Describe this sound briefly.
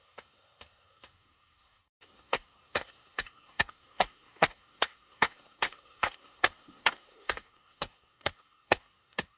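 Machete chopping into the hairy rhizome of a coolie fern (Cibotium barometz) in sharp, single blows.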